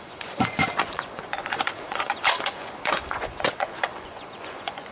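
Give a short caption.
Scattered sharp clicks and clacks of a rifle being handled and readied, about eight in all.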